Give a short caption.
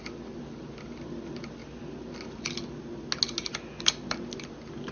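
Irregular light clicks and taps of a hex driver and metal parts as a DLE 20 engine's muffler bolt is tightened a final quarter turn into a new thread insert. The clicks come in small clusters over a low steady hum.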